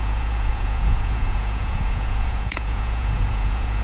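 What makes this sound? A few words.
mouse click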